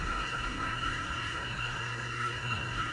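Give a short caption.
Orion StarSeeker IV go-to telescope mount's motors whining as the mount slews.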